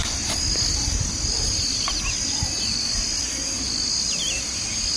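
Steady high-pitched drone of insects in a pasture, with a few faint short bird chirps about two seconds and four and a half seconds in, over a low rumble.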